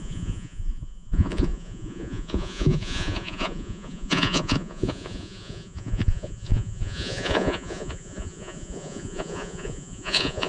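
Hands handling fishing tackle, threading line and a hook through a coiled spring bait feeder, with scattered small clicks and rustles over a faint steady high-pitched tone.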